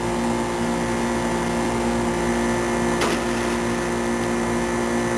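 Steady mechanical hum made of several held pitches, unchanging throughout. A brief faint sound comes about three seconds in.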